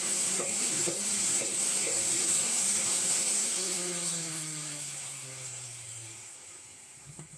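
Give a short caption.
Electric centrifugal juicer running steadily with a motor hum and a high whine while celery is pressed down its feed chute.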